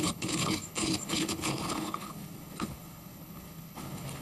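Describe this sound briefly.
Canada geese honking, a flock calling again and again.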